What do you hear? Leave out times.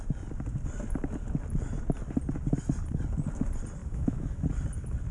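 Mountain bike rattling and knocking over a bumpy dirt forest track, many irregular knocks over a low rumble of tyres and wind on the microphone.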